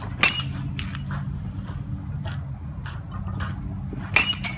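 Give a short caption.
A baseball bat hitting pitched balls in batting practice.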